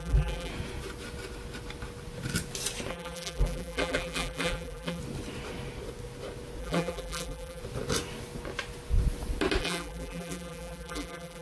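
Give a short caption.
Small precision screwdriver turning out the screws of a graphics card's metal backplate: scattered faint clicks and scratches of the tip seating and the screws turning, with the odd knock of the card being handled, over a faint steady hum.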